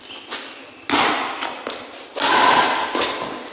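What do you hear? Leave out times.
Badminton rackets striking a shuttlecock in a rally.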